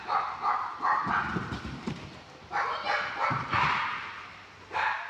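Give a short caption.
A dog barking excitedly and repeatedly while running an agility course, in quick clusters of barks.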